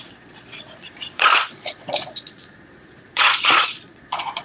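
Handling noise from items on a table: short rustling, crinkling scrapes, the louder ones about one and a half seconds in and about three and a half seconds in, with a few light clicks near the end.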